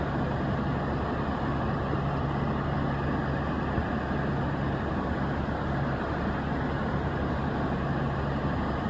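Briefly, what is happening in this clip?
Heavy diesel farm machinery, a tractor and a combine, running steadily at a constant speed: a continuous low engine drone with no revving.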